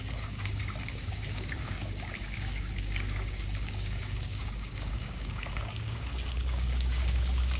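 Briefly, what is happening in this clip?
Stone-column garden fountain running: water trickling and splashing down dark stone columns into a shallow pool, a steady patter throughout.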